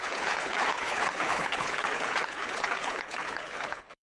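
Crowd applauding, a dense patter of clapping that cuts off abruptly about four seconds in.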